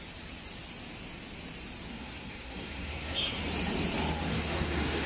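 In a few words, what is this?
rain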